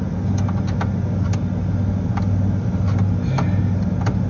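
Steady low hum of running refrigeration condensing-unit machinery, with a few light metallic clicks of a flat screwdriver working the wire terminals of a three-pole contactor.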